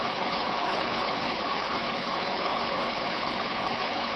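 Windsor Machines PVC pipe extrusion line running: a loud, steady machine hum and hiss with a faint constant whine, unchanging throughout.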